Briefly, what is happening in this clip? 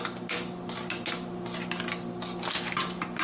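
Metal spoon stirring thick goat milk liquid soap in a glass Pyrex measuring jug, clinking and scraping against the glass at irregular intervals, while a 20% salt solution is mixed in to thicken it. A steady low hum runs underneath.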